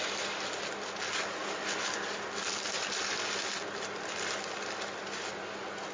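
Rustling and crinkling of a honeycomb tissue-paper ball decoration and its ribbon being handled and turned over, busiest about two and a half to three and a half seconds in.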